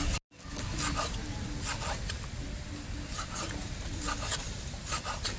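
Cleaver chopping raw pork on a round wooden chopping board: a run of short knocks, about two or three a second, with the blade scraping the board between strokes. There is a brief dropout about half a second in.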